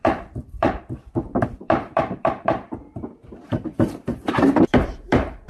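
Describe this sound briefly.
Kitchen knife chopping raw chicken on a cutting board.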